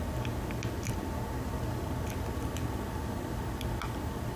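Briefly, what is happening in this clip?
A handful of faint, sharp clicks from a hook pick working the pin stack of an American 1100 padlock under a tension wrench.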